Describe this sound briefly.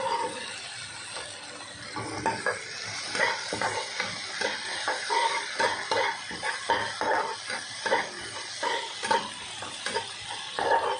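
Red spice paste sizzling in hot oil in a nonstick wok.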